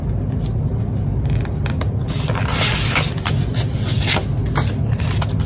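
Paper bills and the clear plastic pouches of a ring binder being handled: light rustling with a few sharp clicks and taps, over a steady low hum.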